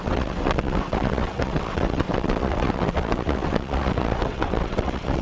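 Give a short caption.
Suzuki Bandit motorcycle's inline-four engine running at steady road speed, its note shifting in pitch a few times, under heavy wind noise on the microphone.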